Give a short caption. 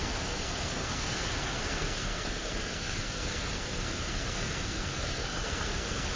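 A large, powerful waterfall pouring into a rock gorge: a loud, steady rush of falling water with a deep rumble underneath.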